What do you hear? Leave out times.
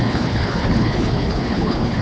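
Class 170 Turbostar diesel multiple unit moving through a station platform, its underfloor diesel engines running with a steady hum that eases off slightly.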